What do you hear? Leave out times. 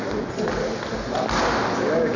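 Table tennis ball clicks and bounces ringing in the echo of a large sports hall, with a handful of sharp knocks spread through, over a murmur of voices.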